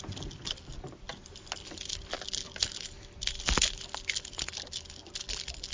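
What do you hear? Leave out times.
Close handling of a freshly landed bream and its topwater lure in the boat: scattered clicks, rattles and knocks.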